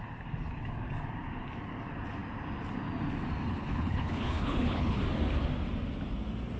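A car driving past close by on a narrow asphalt lane: engine and tyre noise swell as it approaches, peak about four and a half seconds in as it passes, then fade.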